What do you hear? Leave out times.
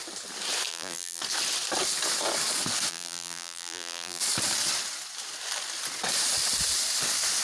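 Oil palm fronds and dry debris rustling and crackling, with many scattered sharp knocks, as an overgrown oil palm is pruned by hand.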